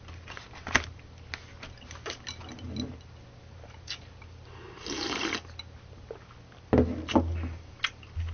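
Close-miked eating: chewing and mouth sounds with scattered clicks of wooden chopsticks against plastic lunch-box trays, a short slurp of liquid about five seconds in, and a few louder smacks near the end.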